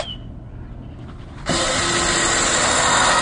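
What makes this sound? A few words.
drill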